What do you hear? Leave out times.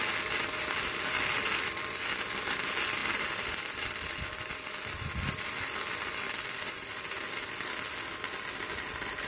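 MIG welding arc from a Daiden MIGI130 welder on a rusty steel bar.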